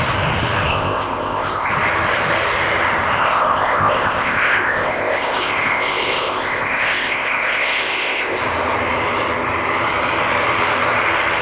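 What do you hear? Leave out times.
Twin Pratt & Whitney PW127 turboprop engines of an ATR 72-500 airliner running steadily as the aircraft taxis.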